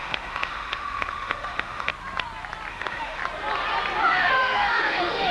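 Quick, irregular knocks on a gym floor during a basketball game, about four or five a second, from running feet and the bouncing ball. About three and a half seconds in, voices calling out from the crowd and players rise over the play.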